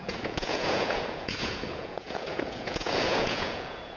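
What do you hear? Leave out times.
A multi-shot aerial firework tube firing.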